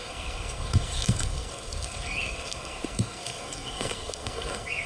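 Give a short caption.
Batoning firewood.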